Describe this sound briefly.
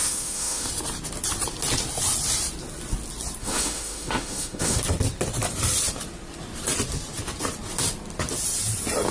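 Cardboard shipping box of a washing machine being opened and handled by hand: irregular scraping, rustling and tearing of cardboard and packing, with sharp knocks and taps scattered throughout.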